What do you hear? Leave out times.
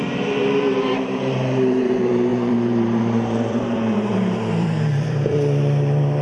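Mazda FD3S RX-7's twin-rotor rotary engine on a hard lap, its pitch climbing under acceleration and dropping under braking, over and over.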